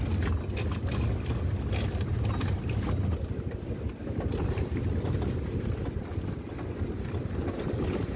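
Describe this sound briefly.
Steady low rumble of wind buffeting a phone's microphone while travelling along a road, with vehicle and road noise.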